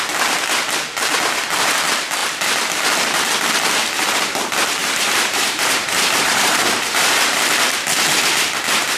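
Strings of firecrackers going off in a rapid, unbroken crackle of loud, closely packed cracks.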